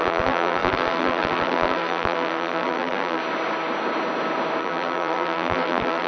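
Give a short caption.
An electric model plane's brushless motor and propeller whining.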